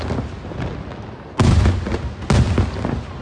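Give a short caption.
Daytime fireworks: aerial shells bursting overhead in a long irregular series of loud bangs, each trailing off in an echo.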